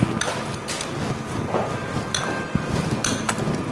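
Metal spoon clinking lightly against a small glass bowl while scooping out chopped walnuts dusted with flour, a handful of faint, sharp clicks spread over a few seconds.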